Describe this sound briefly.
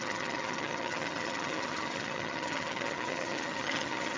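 Wood lathe running steadily, its motor whining at a constant speed. A snakewood pen barrel spins on it while being hand-sanded with fine abrasive paper.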